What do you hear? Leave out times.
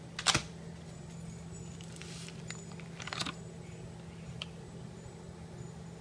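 Phone handling noise: a few sharp knocks and rubs on the phone as it is held close over a slice of bologna.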